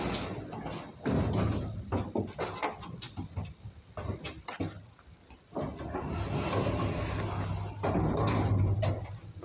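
Elevator's automatic sliding doors opening, with a sharp knock about a second in, then a run of small clicks. Near the end the doors close with a steady hum and a louder rush of motion.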